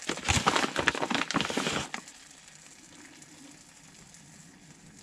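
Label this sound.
shredded cheese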